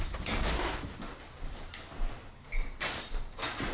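Bumps, knocks and rustling of movement as people walk through a house, with two louder noisy bursts, one about half a second in and one about three seconds in.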